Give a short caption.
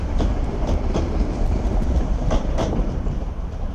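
Six-car DART class 8100 electric multiple unit pulling away close by, its traction motors whining up in pitch as it gathers speed, wheels clacking over the rail joints.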